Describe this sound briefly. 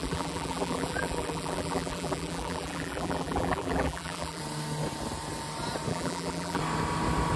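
Motorboat's outboard motor running steadily at towing speed, with wind buffeting the microphone.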